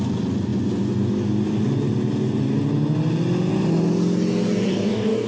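Several sport motorcycle engines running together as a group of superbikes rides past, rising in pitch from about two seconds in as they accelerate.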